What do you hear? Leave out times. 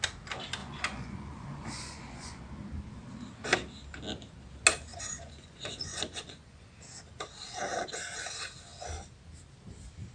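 Handling noise on a Philips N4308 reel-to-reel tape recorder: fingers rubbing on the deck's plastic and metal parts.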